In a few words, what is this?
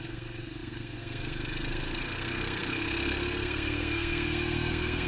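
pocket bike engine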